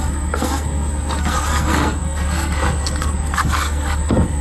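Scattered rustling and scraping as compost material is handled in a plastic bucket, with one sharp knock about four seconds in, over a steady low hum.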